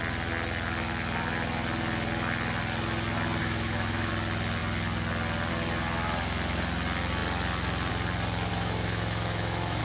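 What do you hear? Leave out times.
SD-1 Minisport microlight's SE-33 engine running on a ground run-up, propeller turning. The engine runs steadily.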